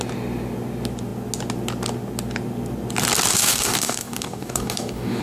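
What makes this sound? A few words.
plastic bag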